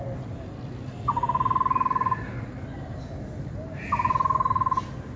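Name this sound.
frog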